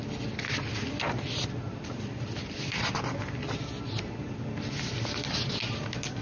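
Stiff paper pages of a handmade junk journal, old ledger and book-page paper, being turned by hand: soft rustling with a few sharp crackles, the loudest about two and a half seconds in and a small cluster near the end.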